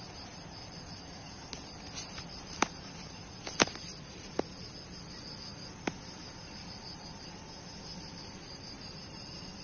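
Steady high-pitched insect chirring, with a few sharp clicks between about two and a half and five and a half seconds in.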